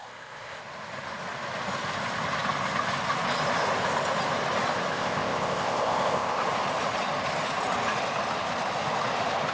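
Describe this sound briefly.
Narrow-gauge steam locomotive whistles blowing long steady blasts.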